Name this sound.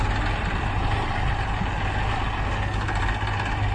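tractor engine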